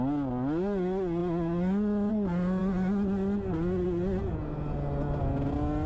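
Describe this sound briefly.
KTM 150 SX two-stroke dirt bike engine under way.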